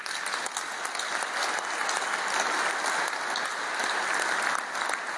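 A large audience applauding, swelling over the first second after the speech ends and then holding steady.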